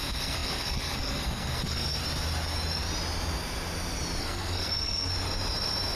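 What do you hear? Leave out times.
Six small brushless motors on a hexacopter spinning three-blade propellers in flight: a steady high whine over a low rumble, its pitch gliding up and down as the throttle changes.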